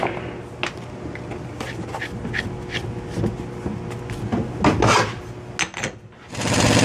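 Light clicks and a short metallic clatter as steel parts of a Ford 9-inch pinion assembly, the yoke, washer and nut, are handled and fitted. Near the end a loud, fast rattle starts up, typical of an impact wrench running down the pinion nut to set the bearing preload.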